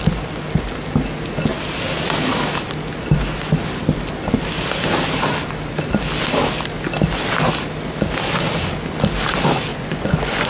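Silicone spatula folding stiff meringue into egg-yolk cake batter in a glass bowl: soft wet swishes and squelches, with small clicks of the spatula against the glass, about once a second.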